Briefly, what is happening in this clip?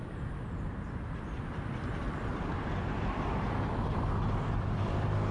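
A motor vehicle passing nearby.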